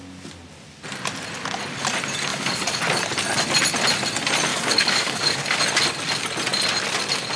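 Horse's hooves clip-clopping on a road in a dense clatter that starts about half a second in.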